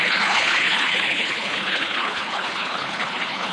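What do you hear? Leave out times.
Shallow rocky river flowing over stones: a steady, even rush of water.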